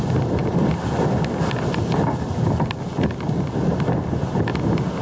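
Rushing whitewater and spray as a sit-on-top kayak surfs a breaking ocean wave, with wind buffeting the microphone. Scattered sharp splashes and ticks run through the steady rush.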